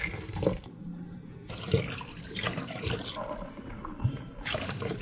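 Cider being poured from a can into a glass measuring cup, a splashing trickle of liquid, with a few light knocks.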